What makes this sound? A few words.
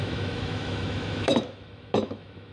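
knock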